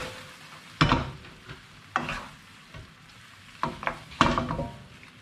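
Wooden spatula stirring and scraping a stir-fry of jackknife clams and vegetables around a non-stick pan, in a few separate strokes, over a faint sizzle of the food frying.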